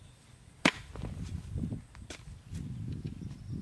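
A metal hoe blade chopping into soil. One sharp strike comes about a second in and is the loudest; lighter strikes and knocks of the blade in the earth follow over a low rumble.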